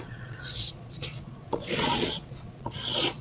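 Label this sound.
pencil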